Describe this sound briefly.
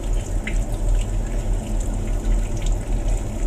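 Kitchen faucet running steadily, its stream splashing over boiled shark's fin and into a water-filled basin as gloved hands rinse it, with scattered small ticks and splashes.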